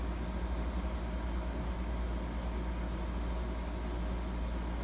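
A steady low mechanical hum, with a deep rumble and a faint constant drone above it, unchanging throughout.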